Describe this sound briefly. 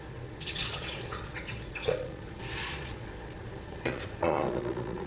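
Kitchen handling sounds while ingredients go into a blender jar for a smoothie: sharp knocks of containers set down and handled, with short spells of pouring between them.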